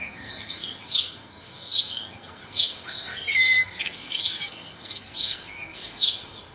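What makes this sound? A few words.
bird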